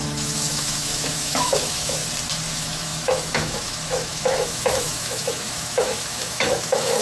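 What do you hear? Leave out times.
Minced garlic sizzling in melted butter in a hot pan, with a bamboo spatula scraping and tapping against the pan as it is stirred.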